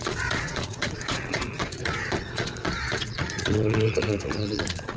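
Rapid, rhythmic knocking, about four sharp strokes a second, that stops near the end. A person's voice is heard briefly about four seconds in, over a steady low hum.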